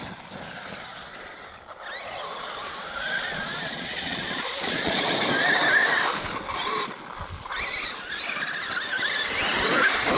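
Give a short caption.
Traxxas Summit RC truck's 2700KV brushless motor and drivetrain whining in bursts as the throttle is punched and released, the pitch rising and falling with the revs, with short pauses between runs.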